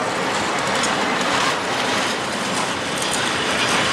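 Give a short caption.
A long freight train of open coal wagons rolling past close by as it gathers speed after a stop: a loud, steady rumble and rattle of steel wheels on the rails.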